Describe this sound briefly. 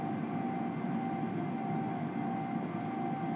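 Airliner cabin noise during the taxi to take-off, heard from inside the cabin: a steady jet engine rumble with a steady whine over it.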